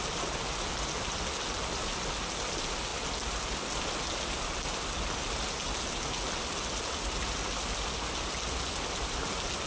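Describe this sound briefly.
Heavy rain falling steadily in a dense, even hiss.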